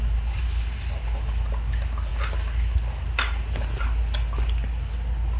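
Two monkeys eating fried rice: scattered small clicks and scrapes of metal spoons against plastic bowls, with chewing and lip-smacking, over a steady low hum.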